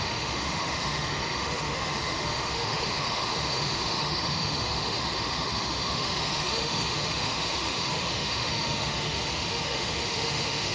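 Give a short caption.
Steady jet aircraft engine noise, an even rush with a faint high whine held on one pitch.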